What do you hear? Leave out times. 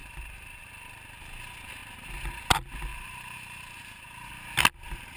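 Dirt bike engine running under the rider as it rides a rough trail, its pitch rising and falling with the throttle, mixed with wind noise. Several sharp knocks and clatters cut through.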